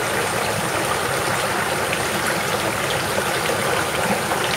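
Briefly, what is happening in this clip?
Shallow rocky stream running over stones in small cascades: a steady rush of water.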